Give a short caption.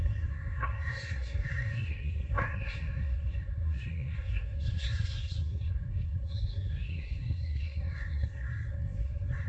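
Several birds calling on and off, short calls and chirps, with a steady low rumble underneath.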